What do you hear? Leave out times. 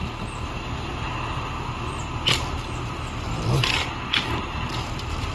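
Daisy Red Ryder spring-powered BB gun firing.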